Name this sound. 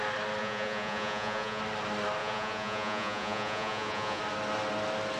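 forage harvester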